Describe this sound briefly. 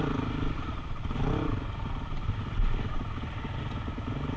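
Honda CRF 450X single-cylinder four-stroke dirt bike engine running on a rough trail, its pitch rising and falling with the throttle again and again. The bike clatters over the terrain, with a few sharp knocks.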